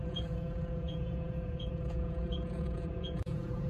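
Inside a tour coach: steady low engine rumble and hum, with a short high beep repeating about every three quarters of a second, five times, until the sound briefly cuts out near the end.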